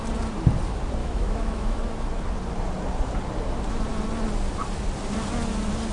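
Flying insect buzzing, a wavering hum that fades and returns as it moves about, with one soft knock about half a second in.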